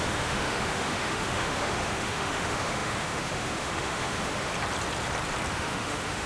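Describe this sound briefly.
Distant freight train's 3TE10M diesel locomotives, with their two-stroke diesel engines, working under load as a steady low rumble, mixed with wind noise on the microphone and a few brief thumps.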